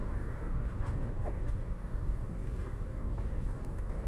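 Outdoor street background noise: a steady low rumble with no distinct events.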